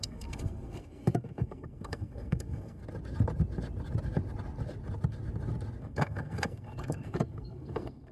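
Scattered clicks, taps and scrapes of hands and pliers working at a septic system's electrical control box, loosening a cord grip and freeing wires from the terminal strip. A sharp click near the end is the loudest.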